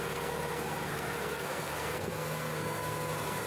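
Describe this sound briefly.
Kubota M6040SU tractor's four-cylinder diesel engine running steadily as the tractor works through deep paddy mud.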